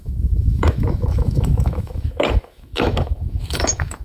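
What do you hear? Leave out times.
Flat stones clacking against one another as they are picked up by hand and dropped into a pile in a round sieve: irregular sharp knocks over a low rumble.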